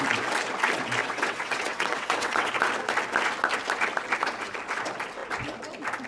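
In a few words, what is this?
audience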